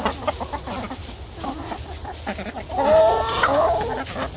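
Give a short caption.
Hens clucking, with several drawn-out calls from the flock as the treat is handed out.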